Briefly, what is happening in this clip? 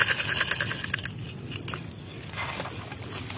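Dark fertilizer pellets poured from a clear plastic container into a hole in the soil.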